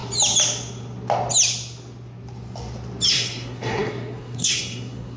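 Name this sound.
cowbird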